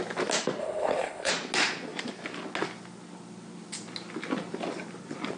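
Small medicine boxes and plastic packets being handled and packed into a kit bag: a few sharp clicks and knocks in the first two seconds, then softer taps and rustling.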